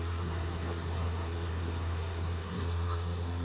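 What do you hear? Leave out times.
A lorry crane's truck engine running steadily, as it powers the boom lifting the basket.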